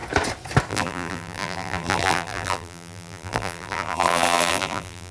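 Dry penne pasta poured into a pot of boiling water: a loud rush of rattling and splashing about three and a half seconds in, lasting under a second. A few short, sharp clicks and rattles come before it.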